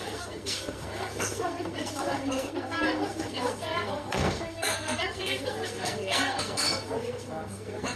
Kornik, imbis/café in front of the castle - busy café
café full with visitors. people making orders, going in and out of the place, clank of cutlery, puff of kitchen machinery.